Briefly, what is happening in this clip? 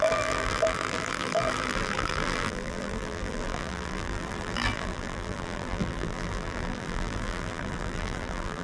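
Food sizzling in a hot wok on a camp stove as sausage, garlic and cabbage are stir-fried.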